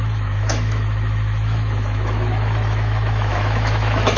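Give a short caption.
Doosan DX55 mini excavator's diesel engine running steadily under hydraulic load while the machine slews and works its boom and arm, with scattered short clicks and knocks from the moving machine.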